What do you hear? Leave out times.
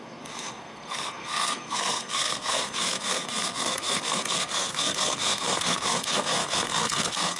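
Bow drill.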